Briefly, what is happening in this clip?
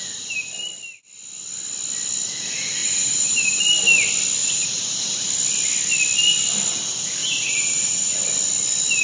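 Forest ambience: a steady, high-pitched insect trill.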